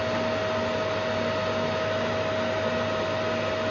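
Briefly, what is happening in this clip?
Canister vacuum cleaner running steadily, its motor giving a constant whine over the rush of suction, with a few light knocks.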